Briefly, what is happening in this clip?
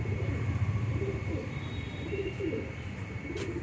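Racing homer pigeons cooing, a series of low warbling coos repeated one after another.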